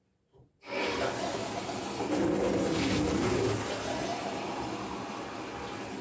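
A rush of running water. It starts about a second in, swells to its loudest a second or so later, then eases off to a steadier flow.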